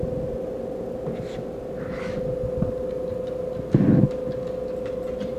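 Glass-door beer fridge running with a steady, even hum on one tone, with a short low thump about three and a half seconds in.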